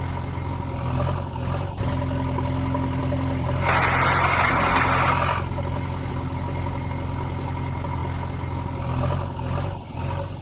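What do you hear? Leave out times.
Construction-machine engine sound, of the backhoe-loader kind.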